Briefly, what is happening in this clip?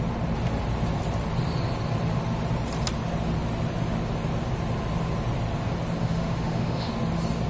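Steady hum of running machinery, even and unchanging.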